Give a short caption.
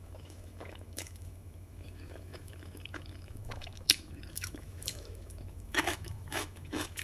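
Close-miked chewing of soft instant noodles, with small wet mouth clicks over a low steady hum.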